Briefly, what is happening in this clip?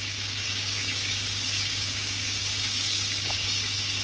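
Chicken wings frying in bubbling oil in a cast-iron skillet: a steady, even sizzling hiss, with a low hum underneath.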